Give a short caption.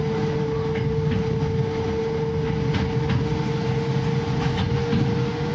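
Hakone Tozan Railway electric train running, heard from inside the car: a steady whine and low rumble, with light clicks of the wheels on the rails.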